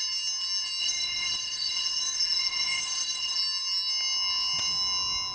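Altar bells rung at the elevation of the consecrated host: a bright, steady ringing of several high tones that holds for about five seconds and fades out near the end.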